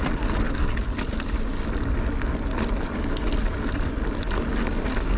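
Mountain bike ridden over a wet, rocky trail: a steady low rumble of tyres and wind on the camera microphone, with scattered sharp clicks and rattles from stones and the bike.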